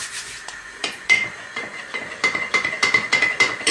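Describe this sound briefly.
Paper pudding sachet rustling.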